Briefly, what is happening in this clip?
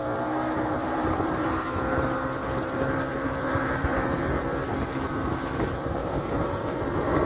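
Boat motor running steadily, a low rumble with a held hum that sags slightly in pitch, with wind buffeting the microphone.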